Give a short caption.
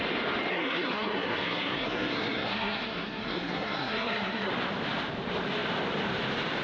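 Airbus A350-1000 airliner's Rolls-Royce Trent XWB turbofan engines on final approach to landing.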